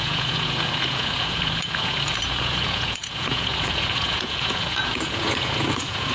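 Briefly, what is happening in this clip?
Metal spoon clinking and scraping against a bowl while a sauce with sliced onion is stirred.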